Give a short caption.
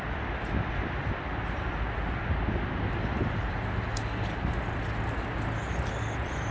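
Steady low rumble of distant road traffic.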